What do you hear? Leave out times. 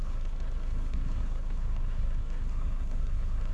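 Outboard motor running steadily at low trolling speed, an even low drone.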